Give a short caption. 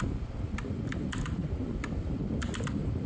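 Bosston mechanical keyboard keys pressed one at a time in irregular single clicks and quick pairs, as the keyboard is tested key by key. A steady low rumble runs underneath.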